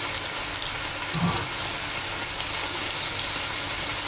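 Curry base of onions, garlic, tomato and spices frying in oil in a stainless steel pot: a steady soft sizzle.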